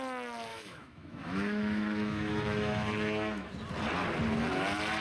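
Radio-controlled aerobatic model plane's motor and propeller buzzing in flight. The pitch falls in the first second, holds steady, dips briefly about two-thirds of the way through, then climbs back up.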